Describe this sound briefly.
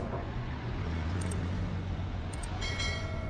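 Street traffic: vehicle engines running close by.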